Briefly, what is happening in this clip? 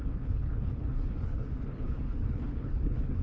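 Steady low rumble of a Ram 3500 pickup truck driving at road speed, heard from inside the cab: tyre and engine noise.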